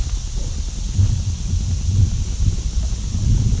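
Wind buffeting an outdoor microphone: a low, irregular rumble that swells and drops, over a faint steady hiss.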